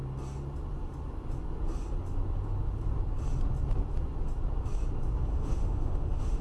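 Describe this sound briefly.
A car being driven, heard from inside: a steady engine and road rumble that grows louder as it picks up speed.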